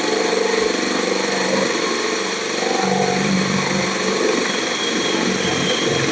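Ralli Wolf cordless drill running steadily under load as its bit bores a hole into a wooden board, the motor's whine mixed with the bit cutting wood. Its tone shifts a little about two and a half seconds in.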